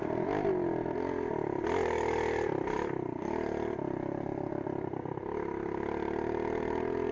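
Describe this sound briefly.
A 110cc four-stroke dirt bike engine being ridden under throttle, its pitch rising and falling as the throttle is worked.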